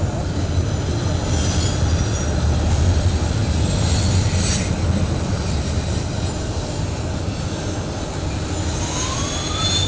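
Double-stack intermodal container train rolling past: a steady heavy rumble of steel wheels on rail. Faint thin wheel squeals rise now and then, most plainly near the end.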